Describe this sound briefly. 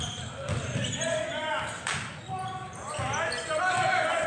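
Basketball bouncing on a hardwood gym floor during play, with many voices of players and spectators talking and calling out, echoing in a large gym.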